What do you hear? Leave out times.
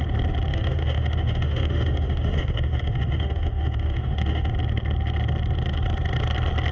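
Engine of a Predator 400 class race car running at racing pace, a loud constant drone that holds nearly steady in pitch and level throughout.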